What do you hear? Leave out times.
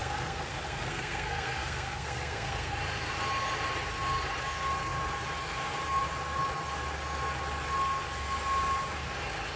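Deutz F4M2011 four-cylinder diesel of a TUG MA50 baggage tractor running as the tractor drives slowly, with a steady whine over the engine.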